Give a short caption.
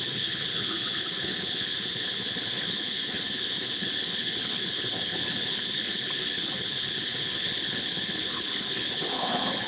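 Steady chorus of insects: a continuous high drone with a fainter, lower band beneath it.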